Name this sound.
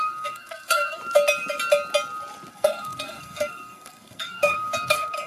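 animal bell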